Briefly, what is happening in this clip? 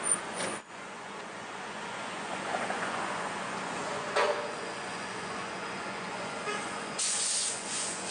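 A Toronto Flexity Outlook streetcar rolling slowly past amid street traffic, with brief high-pitched squeals and a few sharp clunks.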